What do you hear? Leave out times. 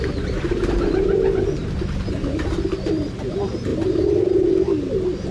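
A flock of pigeons cooing, low rolling coos overlapping one another without pause. A few brief sharp noises stand out.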